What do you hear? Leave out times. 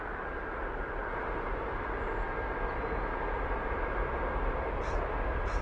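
Boeing 737-700 jet engines (CFM56-7B) running at departure power: a steady broad rush of jet noise with a thin, high, steady whine in it, growing slightly louder.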